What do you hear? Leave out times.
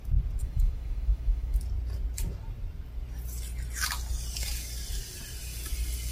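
Clear protective plastic film being peeled off the red rubber of a new table tennis paddle. A few soft bumps and clicks come first as the paddle is handled.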